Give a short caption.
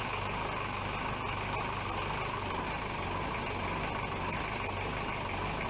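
Toyota 3B 3.4-litre four-cylinder diesel with a TD05H turbocharger, running steadily.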